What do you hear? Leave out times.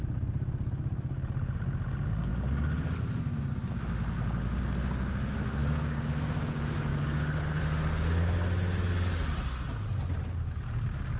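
Td5 five-cylinder turbo diesel engine of a Series 1 Land Rover running under load off-road, revving up and down in surges.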